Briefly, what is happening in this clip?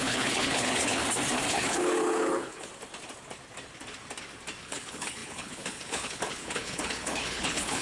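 Steam locomotive CN 7470 working past loudly.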